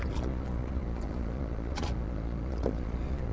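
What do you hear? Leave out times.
Water sloshing with a few short splashes, about five in all, as a wading man holds a large wels catfish at the surface of the river, over a steady low rumble.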